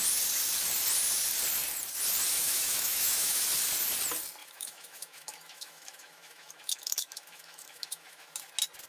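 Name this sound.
power drill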